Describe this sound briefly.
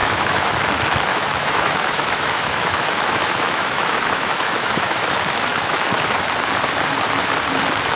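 Steady rain falling on foliage and wet ground, a continuous even hiss.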